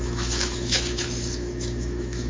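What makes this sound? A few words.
crinkling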